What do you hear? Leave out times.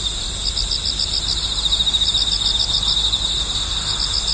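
Chorus of crickets and other night insects.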